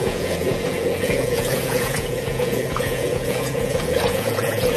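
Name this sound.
pouring water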